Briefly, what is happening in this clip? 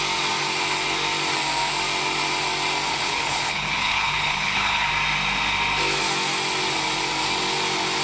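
Bench grinder running with its wheel rubbing against a metal lighter case pressed into it, cleaning off rust: a steady motor hum under a loud grinding rub.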